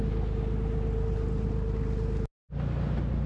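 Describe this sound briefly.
Inboard engine of a 10-metre motor boat running steadily under way, with a steady whine over it and water and wind noise.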